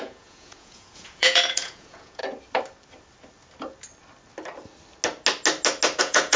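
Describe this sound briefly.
Rapid, evenly spaced metallic clicks on a loose car fender as trim clips are worked onto its inner rail, the panel ringing with each click.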